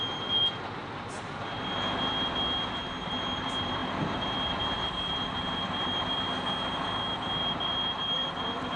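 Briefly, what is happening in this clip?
Tatra 815 truck's diesel engine running under load as it tows an Ikarus 435 articulated bus.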